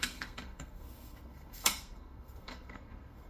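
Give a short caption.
A few sharp metallic clicks and taps as channel-lock pliers grip and turn the threaded hose fitting on a small submersible pump, tightening the connection.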